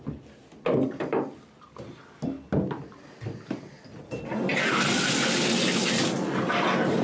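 A few light clicks and knocks as the newly fitted tub spout is handled, then the water is turned on about four seconds in and runs hard from the tub spout into the bathtub.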